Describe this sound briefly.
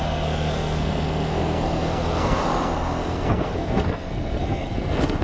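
Motorbike engine running while riding along, with wind on the microphone.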